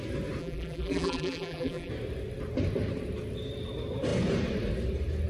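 Tennis balls being struck by racquets on an indoor court: three sharp pops about a second and a half apart, the last the loudest, each ringing on in the hall's echo. A steady low hum runs underneath.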